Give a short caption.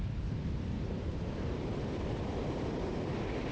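Ocean surf washing and breaking on a sandy shore, with wind rumbling on the microphone.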